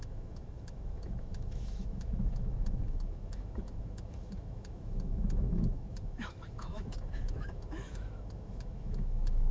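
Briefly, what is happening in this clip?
Inside a manual-gearbox Mercedes hatchback, the engine runs with its revs rising and falling as the learner works the clutch and accelerator on a downhill slope, trying to move off for a reverse park. A steady, evenly spaced ticking, typical of the indicator relay, runs over the engine sound.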